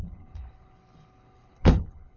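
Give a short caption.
Knocks and thumps in a small room: a quick run of about a dozen knocks, a few scattered ones, a short rough clatter.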